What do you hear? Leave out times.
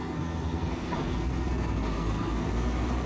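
Diesel engines of JCB backhoe loaders running hard under load, pushing a loaded truck trailer stuck in mud.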